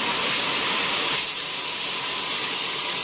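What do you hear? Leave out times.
Band sawmill running, its blade sawing lengthwise through a wet teak log: a steady high hiss with a constant whine.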